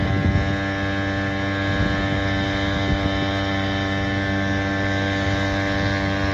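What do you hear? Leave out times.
Drone of firefighting aircraft engines, a steady, many-toned hum.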